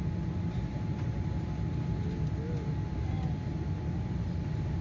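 Jet airliner cabin noise in flight: a steady low rumble with a thin steady whine above it.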